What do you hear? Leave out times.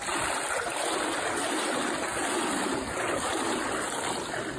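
Pool water splashing and churning as a swimmer in a mermaid tail kicks through it.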